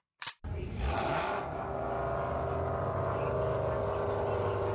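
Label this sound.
car engine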